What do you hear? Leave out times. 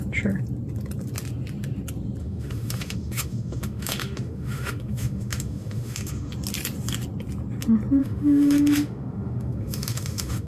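Clear plastic binder sleeves crinkling and rustling as photocards are slid out of and pushed into the pockets, a run of short scratchy crackles.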